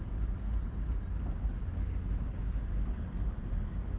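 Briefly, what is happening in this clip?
Steady low rumble of outdoor city ambience.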